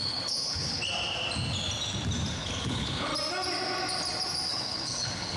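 Basketball being dribbled on a hardwood gym floor, with sneakers squeaking in short high chirps as players move. A voice calls out about three seconds in.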